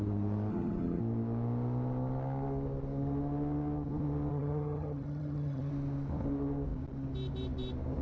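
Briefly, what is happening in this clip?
Sport motorcycle engine running under way in traffic.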